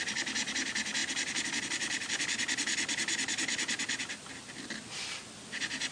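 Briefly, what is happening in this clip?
Felt-tip marker scribbling rapidly back and forth on paper, filling in a solid black area. It runs in long stretches with a few short pauses between them.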